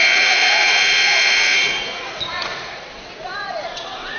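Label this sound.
buzzer horn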